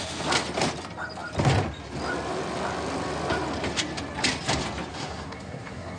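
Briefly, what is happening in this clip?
2016 Peterbilt 320 side-loader garbage truck's automated arm lifting a green-waste cart, shaking it empty into the hopper and setting it back down, over the running truck engine. Repeated bangs and knocks of the cart and its lid against the hopper.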